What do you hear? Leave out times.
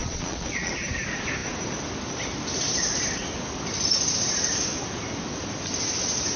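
A steady, high-pitched insect drone.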